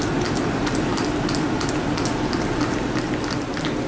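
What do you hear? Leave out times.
Persian cat chewing and licking a peeled banana.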